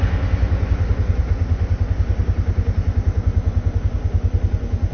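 Auto-rickshaw engine running steadily with a rapid, even low putter.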